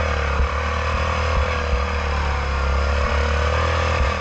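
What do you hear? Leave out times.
Yamaha Grizzly 660 ATV's single-cylinder four-stroke engine running steadily under load while riding through snow, its pitch wavering with the throttle, with frequent short knocks and rattles from the machine over bumps.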